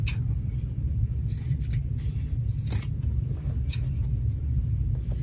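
Fabric scissors snipping through cloth, a faint run of irregular short snips, trimming the excess fabric off a sewn boxed corner of a tote bag.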